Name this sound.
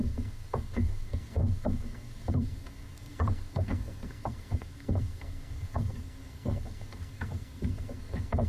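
kayak hull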